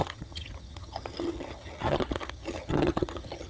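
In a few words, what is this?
ice chewing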